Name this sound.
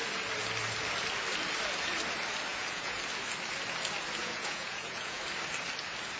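audience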